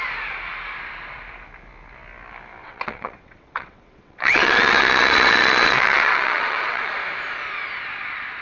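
A K&B .91 glow engine on a Byrojet ducted fan is spun over by an electric starter and does not fire. The fan runs down from an earlier spin, with a few clicks. About four seconds in it is spun up again to a steady high whine for about a second and a half, then winds down with falling pitch.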